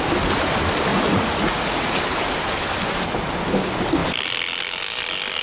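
Fishing reel's ratchet clicking rapidly as line is worked in, getting louder about three and a half seconds in. Waves wash against the lava rocks underneath.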